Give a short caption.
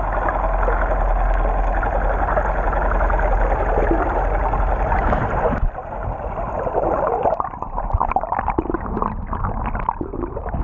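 Muffled rushing and gurgling of water recorded underwater through a camera's waterproof housing.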